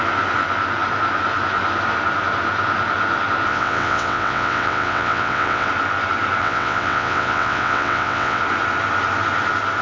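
Metal lathe running steadily with a constant high whine while the cutting tool turns down a thick-walled plastic pipe, peeling off stringy plastic swarf.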